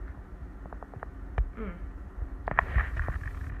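A woman drinking a thick green smoothie from a glass: a few small clicks and sipping sounds, then a short appreciative "mm" about halfway through. A low rumble from handling of the handheld camera runs underneath.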